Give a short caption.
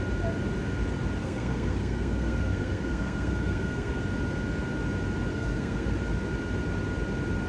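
Steady whir of airblown inflatables' blower fans running, a low rushing noise with a thin steady high tone over it.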